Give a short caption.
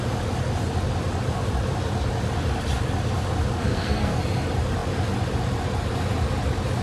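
1980 Pontiac Trans Am's V8 engine running steadily at low speed, a low rumble heard from inside the car's cabin as it rolls along.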